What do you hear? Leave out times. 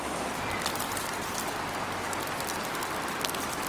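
Steady rushing of a river.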